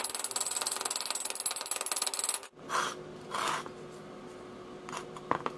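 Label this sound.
steel parts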